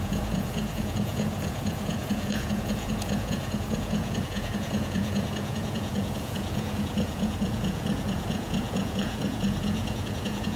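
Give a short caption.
Mother cat purring steadily, with quick rasping open-mouthed breaths, while in labour between kittens.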